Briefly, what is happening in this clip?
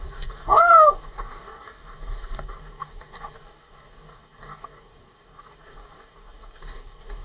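Cube Stereo Hybrid 160 electric mountain bike ridden fast along a forest trail: a steady whir with rattles and knocks from the bumps.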